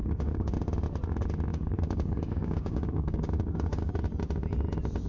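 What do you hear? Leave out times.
Space Launch System rocket in ascent, its two solid rocket boosters and four RS-25 core-stage engines heard as a steady, loud low rumble thick with rapid crackling.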